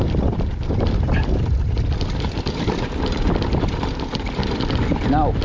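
Cannondale mountain bike juddering and rattling over a bumpy stone path: a dense low rumble with rapid, irregular clatter throughout, shaking like a jackhammer.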